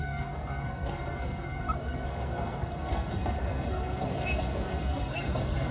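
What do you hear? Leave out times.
Alishan Forest Railway passenger carriages rolling past on the track, a steady rumble with wheel clatter.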